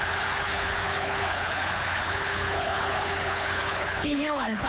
Banqiao, Taiwan - Concession speech
Taiwan's presidential election, Concession speech, Sony ECM-MS907, Sony Hi-MD MZ-RH1